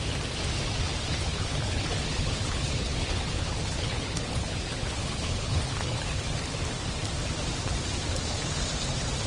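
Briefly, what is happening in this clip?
Steady rain: a continuous, even hiss of falling drops.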